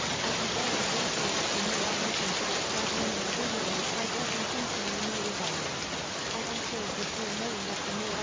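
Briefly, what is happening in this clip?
Steady rain, an even hiss of drops, with a faint low voice wavering beneath it.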